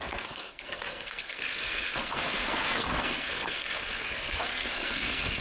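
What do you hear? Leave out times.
Mountain bike rolling down a dry, stony dirt trail. Scattered clicks and crunches of the tyres on loose rock come first.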